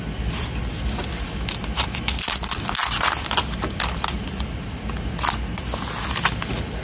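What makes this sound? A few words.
plastic wrap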